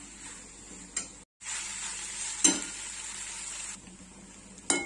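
Macaroni sizzling in a metal kadai while it is stirred with a metal slotted spoon. The spoon knocks against the pan three times, and the sound breaks off for a moment about one and a half seconds in.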